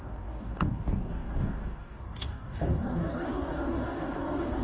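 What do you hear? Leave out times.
Broad rumbling noise with many clicks and knocks.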